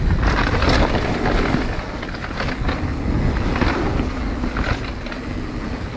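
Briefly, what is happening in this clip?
Downhill mountain bike ridden fast over dirt and rocks, heard from a handlebar-mounted camera: wind buffeting the microphone and tyres rumbling on the trail, with frequent clattering knocks from the bike over bumps and rocks.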